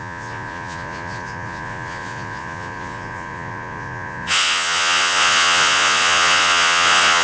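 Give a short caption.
A 0.2 mm dual-action, gravity-fed airbrush spraying paint in three sharp-edged bursts of hiss.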